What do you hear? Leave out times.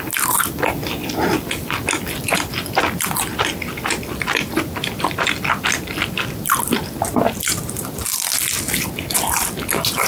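Close-miked biting and chewing of a cream-topped cronut, a doughnut of flaky, laminated croissant dough: a dense run of crisp crackles from the pastry layers, with several louder crunching bites.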